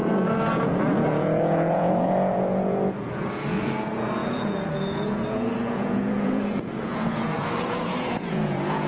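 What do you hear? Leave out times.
Subaru Legacy RS Group A rally car's turbocharged 2.0-litre flat-four boxer engine revving hard and falling back again and again as the car accelerates, shifts and brakes; the pitch climbs in repeated sweeps and drops between them.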